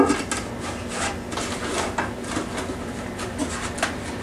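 Clay being scraped off a potter's wheel head by hand and with a tool: a string of small scrapes and clicks with one sharper knock near the start, over a steady faint hum.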